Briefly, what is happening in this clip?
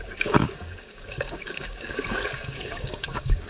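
Muffled underwater gurgling and bubbling around a camera held below the surface.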